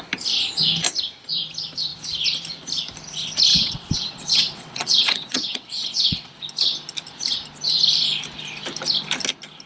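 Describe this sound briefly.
Small birds chirping constantly, many quick chirps overlapping, with scattered clicks and knocks from a metal rock guard and hex key being handled and tightened onto an electric outboard's lower unit.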